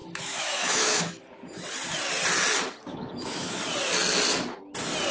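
Cordless drill driving screws into wood, running in four bursts of about a second each.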